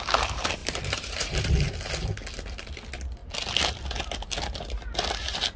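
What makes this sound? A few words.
plastic wrapper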